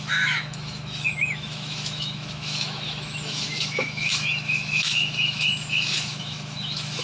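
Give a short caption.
Crows cawing.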